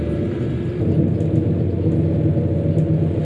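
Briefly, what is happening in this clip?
Steady low rumble of a moving passenger train heard from inside the carriage.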